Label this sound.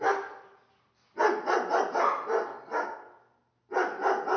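dog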